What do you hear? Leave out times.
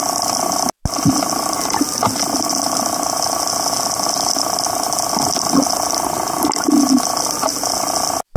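Underwater sound around a descending freediver.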